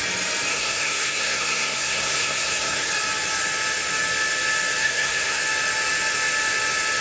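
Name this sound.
electric motor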